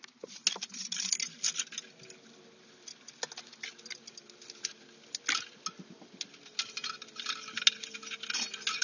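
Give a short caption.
Hands handling insulated electrical wires in a breaker panel: irregular rustling, scraping and light clicking of wire and plastic.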